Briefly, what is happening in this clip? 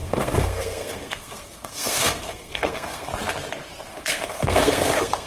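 A shoulder bag being picked up and handled on a wooden table: soft rustling with a few light knocks as its bag and strap shift.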